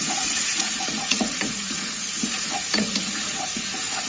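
Chopped onions with turmeric sizzling steadily in hot fat in a pot, with scattered light clicks and scrapes of a wooden spatula stirring them against the pan.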